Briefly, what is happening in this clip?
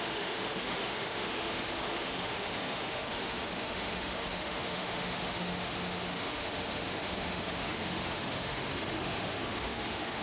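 Tissue paper making machinery running: a steady rushing mechanical noise with a low hum, slowly getting louder.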